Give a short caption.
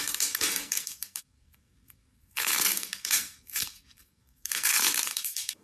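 Hands squeezing a squishy toy and pressing fingers into thick slime: several loud bursts of squishing.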